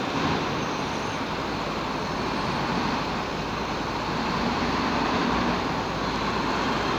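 Steady outdoor background rumble of wind and distant traffic, with a deeper rumble swelling through the middle and latter part. The sound cuts out abruptly for an instant near the end.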